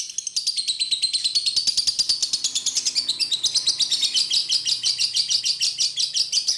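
Male lovebird in breeding condition singing: a long, unbroken rapid chatter of shrill chirps, about ten a second.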